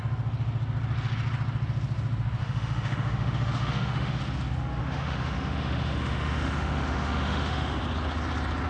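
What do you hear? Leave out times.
TasRail TR-class diesel locomotives under heavy load, hauling a coal train up a grade.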